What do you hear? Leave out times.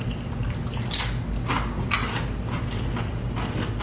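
Close-up eating sounds: a run of sharp clicks and crunches.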